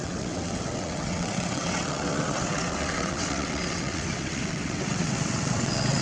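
A steady low rumble of outdoor background noise, swelling a little near the end.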